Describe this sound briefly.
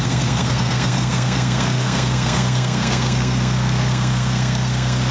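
De Havilland Mosquito's twin Rolls-Royce Merlin V12 engines idling with propellers turning.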